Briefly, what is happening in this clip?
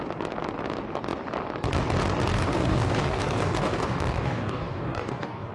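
Dense fireworks barrage: continuous crackling and popping over a low rumble of shell bursts.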